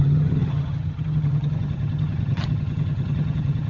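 ATV engine running as the quad rolls up, its pitch dropping to a lower, fast-pulsing beat about a second in. A single sharp knock comes about two and a half seconds in.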